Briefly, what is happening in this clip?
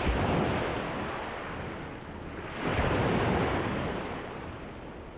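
Small waves breaking and washing up a pebbly beach.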